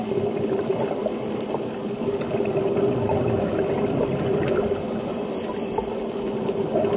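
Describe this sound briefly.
Underwater sound of a scuba diver breathing.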